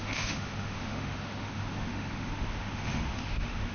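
Pages of a spiral-bound paper activity book being turned, with a couple of brief rustles and a soft knock near the end, over a steady low hum.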